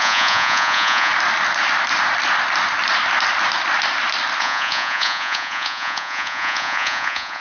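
Applause from a room of people clapping, steady and dense, dying away near the end.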